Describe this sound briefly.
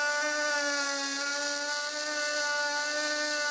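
MIG welding arc on aluminium from a water-cooled spool gun. After a steady hum.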